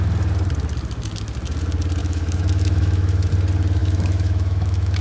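Engine of a GMC Sierra Denali heavy-duty pickup running at low speed as the truck creeps forward, a steady low hum that dips briefly about a second in and then picks up again.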